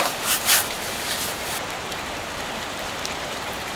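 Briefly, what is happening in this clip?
Kitchen handling sounds.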